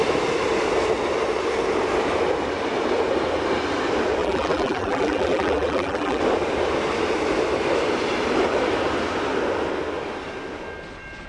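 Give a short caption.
Double-headed Victorian Railways R class steam locomotives (R711 and R761).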